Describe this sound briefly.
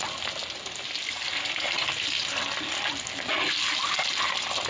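Hard-boiled eggs sizzling as they fry in oil in a steel kadai. A metal spatula scrapes and taps against the pan as the eggs are rolled and turned.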